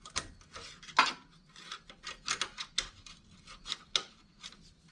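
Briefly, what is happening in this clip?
Steel screwdriver shafts clicking, clinking and scraping against a small engine's valve spring and valve chamber as two screwdrivers are used to pry the spring up and seat the valve, in place of a valve spring compressor. The clinks come at irregular moments, a few louder ones ringing briefly.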